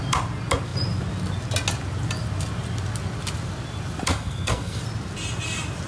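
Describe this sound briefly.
Cleaver chopping roast pork on a wooden chopping block: a few separate sharp knocks.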